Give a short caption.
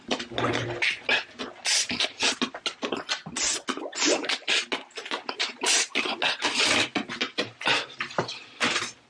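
Handling noise from a handheld phone being carried and moved about: an uneven run of short clicks, bumps and rustles.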